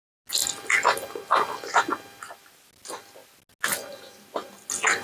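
Close-up sounds of a person biting, tearing and chewing salted tripe. They come in two clusters of sharp, crackly bites and chews, with a short pause between them.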